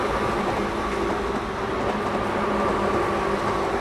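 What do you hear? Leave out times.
Tobu Railway 10030 series electric train running on the rails.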